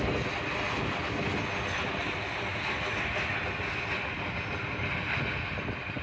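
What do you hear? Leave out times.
Triple Crown RoadRailer train rolling past: steel wheels of the rail bogies under the highway trailers running on the track in a steady rumble. The last trailer goes by and the train carries on rolling away.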